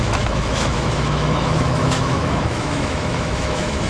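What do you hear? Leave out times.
Bus engine running steadily as the bus drives along, heard from inside, with a steady low hum and rumble and frequent rattles and knocks from the bodywork.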